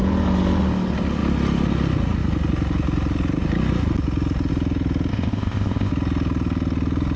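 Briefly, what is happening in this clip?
Dirt bike engine running as it is ridden at low speed.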